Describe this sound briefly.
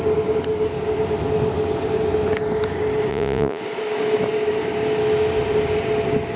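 Airbus A330-900's Rolls-Royce Trent 7000 turbofans at taxi power: a steady whine over a low rumble.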